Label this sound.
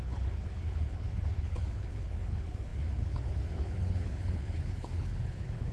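tennis ball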